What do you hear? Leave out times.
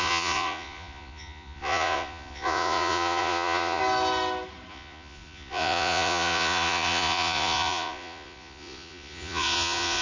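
Diesel locomotive's multi-chime air horn sounding a dozen or so blasts, mostly long with a few short, the train's warning for the grade crossing it is approaching. A steady low diesel rumble runs underneath as the locomotives draw near and pass.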